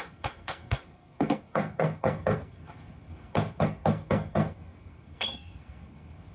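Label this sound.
scoop tapping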